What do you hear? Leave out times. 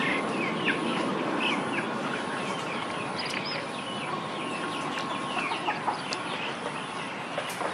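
Background chickens clucking and small birds chirping in short, scattered calls.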